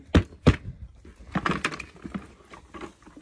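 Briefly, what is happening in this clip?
Footsteps while walking.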